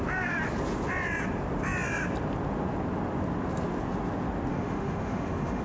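Carrion crow cawing three times in quick succession, each harsh call under half a second long, over a steady low wind rumble.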